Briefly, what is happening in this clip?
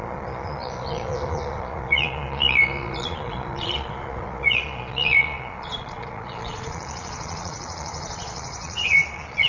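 Wild songbirds singing.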